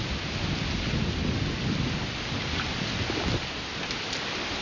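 A strong gust of wind rushing through the treetops, a steady hiss of tossing leaves, with wind rumbling low on the microphone.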